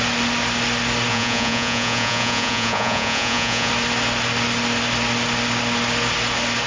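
Steady fan-like hum and hiss of a workshop background, with one brief knock a little over a third of the way in.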